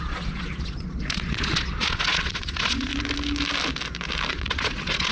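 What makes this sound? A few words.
packet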